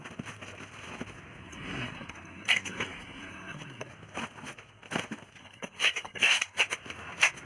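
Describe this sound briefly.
Packing noises: clear plastic bags crinkling and cardboard boxes being folded and handled, heard as clusters of sharp crackles and taps.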